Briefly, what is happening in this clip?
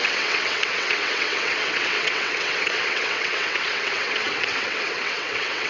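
Audience applause: many hands clapping in a dense, steady patter that slowly dies away.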